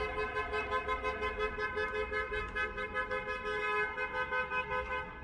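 Car horn honked over and over in rapid short pulses, its pitch unchanging, stopping shortly before the end, over low city traffic rumble.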